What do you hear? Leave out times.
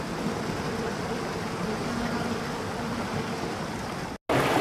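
Water rushing steadily over a rocky cascade.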